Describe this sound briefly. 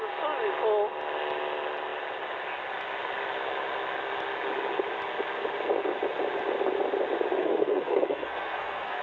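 Revo weight-shift trike's engine and pusher propeller in cruise flight: a steady drone with several steady tones.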